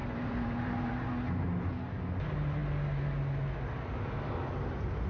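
A race car's engine running under way, heard from inside the car. Its note steps down to a lower pitch about two seconds in.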